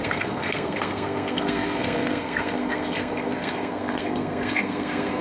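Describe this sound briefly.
A dog and a cat chewing raw oxtail bones.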